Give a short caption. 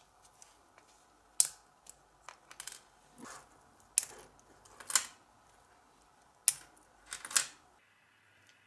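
Sparse, sharp little metal clicks and taps from a steel watch case, bracelet and small pin tools handled with gloved fingers, some ringing briefly, with quiet gaps between them.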